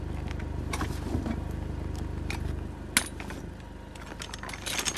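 Steady low hum of a car engine idling. About three seconds in there is a sharp knock, and near the end a clatter of clicks and rattles as the metal frame of a Coleman folding camp wagon is pulled open.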